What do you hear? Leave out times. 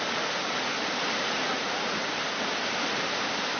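Waterfall rushing steadily: a dense, even sound of falling and churning water with no breaks.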